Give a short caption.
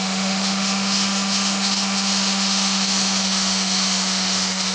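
Orbital sander with 40-grit paper running steadily, grinding old glue and spider remains off the metal spider ring of a subwoofer basket.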